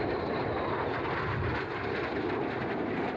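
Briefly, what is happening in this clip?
Steady rushing jet noise from BAe Hawk jets of the Red Arrows display team flying past, their single Adour turbofan engines running.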